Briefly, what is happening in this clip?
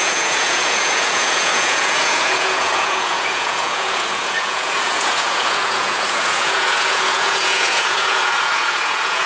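DAF XF 106 truck with a 530 hp engine running as it manoeuvres slowly, heard from inside the cab as a steady noise.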